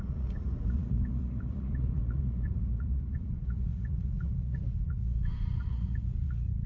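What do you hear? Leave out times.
Hyundai Veloster N's turbocharged 2.0-litre four-cylinder idling at about 900 rpm, heard from inside the cabin.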